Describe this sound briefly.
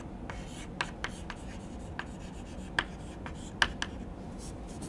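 Chalk writing on a green chalkboard: faint, irregular taps and short scratches of the chalk stick against the board.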